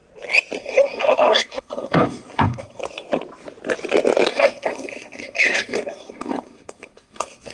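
Irregular clicks, knocks and scrapes of a clamp-on heat lamp being handled and its loose fitting worked by hand, with two heavier knocks about two and two and a half seconds in. Hens cluck now and then.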